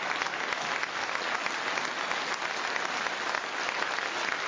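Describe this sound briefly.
Audience applause: many people clapping steadily, without a break.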